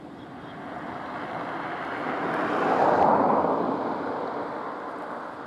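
A vehicle passing by: a steady noise that swells for about three seconds, peaks near the middle, then fades away.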